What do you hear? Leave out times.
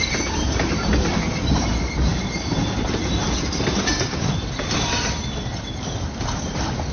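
Montreal Maine & Atlantic freight cars rolling steadily past, their steel wheels clacking over the rail joints.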